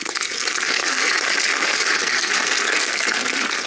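Audience applauding: a dense spatter of clapping that builds over the first second, holds steady, then thins out near the end.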